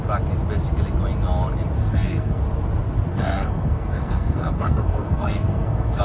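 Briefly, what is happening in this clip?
Steady low rumble of road and engine noise from driving at highway speed alongside heavy trucks, with short snatches of an indistinct voice over it.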